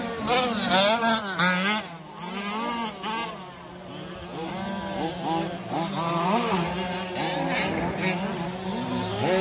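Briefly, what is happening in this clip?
Several radio-controlled 4WD racing trucks run together, their motors rising and falling in pitch as they accelerate and brake around the dirt track. Occasional sharp knocks are heard among them.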